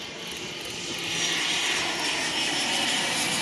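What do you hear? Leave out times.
ATR 42-500 twin-turboprop airliner passing close as it lands. The engine and propeller roar grows steadily louder.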